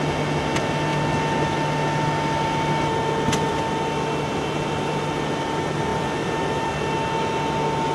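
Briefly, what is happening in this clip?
Biesse Stream edgebanding machine running: a steady hiss of air and motor noise.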